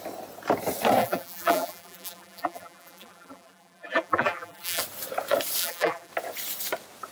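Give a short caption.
Two bull moose sparring, their antlers clacking and grinding together in irregular bursts of hard knocks with short pauses between.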